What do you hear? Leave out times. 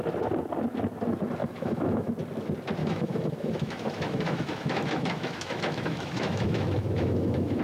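Storm wind buffeting a camcorder's built-in microphone.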